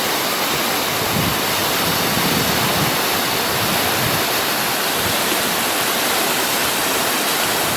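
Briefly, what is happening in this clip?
Swollen, fast-flowing muddy river rushing steadily.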